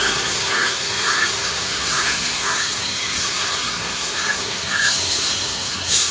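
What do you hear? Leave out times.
A bird calling in short repeated notes, about eight calls mostly in pairs, over steady outdoor background noise. There are a couple of brief swishes in between.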